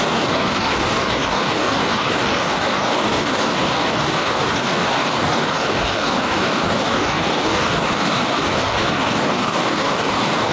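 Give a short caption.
Mountain stream rushing and splashing over boulders and stones, a steady, even rush of water.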